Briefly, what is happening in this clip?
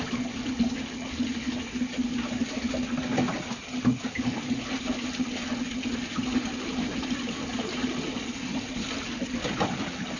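Water running from a tap.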